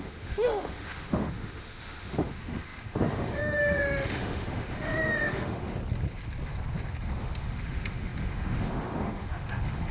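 Wind buffeting the microphone of a skier's action camera during a fast run down a groomed piste, with the skis scraping over the snow. Twice, a few seconds in, a short held voice call rises over it.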